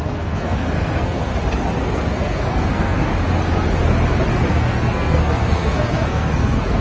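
Road traffic noise: a steady wash of passing cars with a deep rumble, growing slightly louder toward the end.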